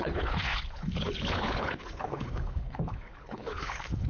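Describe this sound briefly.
Canoe paddle strokes swishing and splashing in lake water beside the hull, with wind buffeting the microphone.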